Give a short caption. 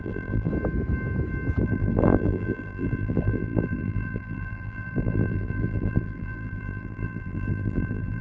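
Railroad grade-crossing warning bells ringing steadily as the crossing activates and the gate arms come down, under gusts of wind on the microphone.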